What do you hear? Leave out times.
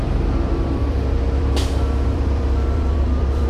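Heavy diesel dump truck engines running steadily, with a backup alarm beeping on and off throughout.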